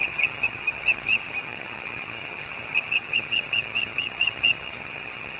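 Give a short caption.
Osprey calling: four runs of rapid, high, whistled chirps, each a quick string of short evenly spaced notes.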